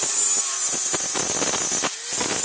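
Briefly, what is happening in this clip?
Handheld angle grinder grinding the steel of a railway-rail anvil, a harsh, awful grinding noise over a steady whine, broken by several brief gaps.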